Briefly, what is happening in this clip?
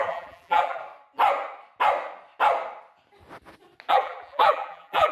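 Young Patterdale–Fell–Lakeland terrier cross barking over and over.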